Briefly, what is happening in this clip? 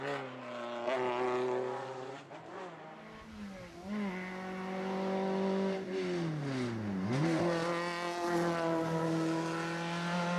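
Škoda Favorit hillclimb race car's engine revving hard through the gears, its pitch climbing and dropping repeatedly with gear changes and corners.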